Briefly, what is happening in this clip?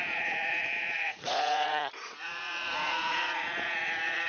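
Mouflon bleating loudly at close range: long, drawn-out calls.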